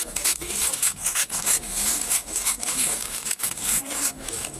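A small knife sawing through brown kraft paper in quick, repeated back-and-forth strokes, giving a rough papery rasp.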